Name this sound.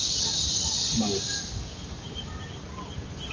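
insect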